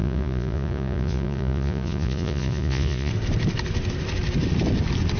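Pickup truck engine idling steadily close by, with faint scattered ticks and scuffs of footsteps on icy pavement.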